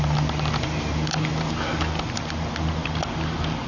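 A handheld camera is handled as it swings round, making scattered light clicks and taps, a sharper one about three seconds in, over a steady low hum.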